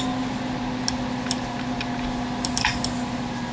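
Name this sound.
computer mouse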